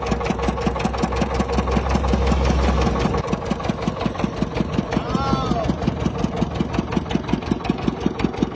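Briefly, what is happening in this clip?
Engine-driven sugarcane crusher running steadily with a fast, even pulse.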